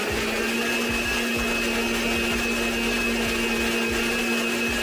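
Viking Professional stand mixer spinning up, then running with a steady whine as its wire whisk beats an egg into choux paste in the steel bowl.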